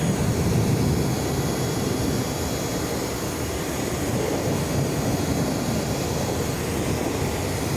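Pressure washer running, its jet rinsing a car wheel and tyre: a steady spray hiss with a thin, steady high whine over it.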